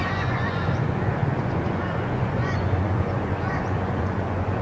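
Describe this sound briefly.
Birds calling in short runs of quick repeated notes, again and again, over a steady low hum.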